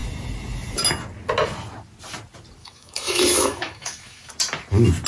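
Eating at a table: a person chewing food, with utensils clicking against ceramic bowls and dishes in scattered strokes, the loudest a cluster of clinks about four and a half seconds in.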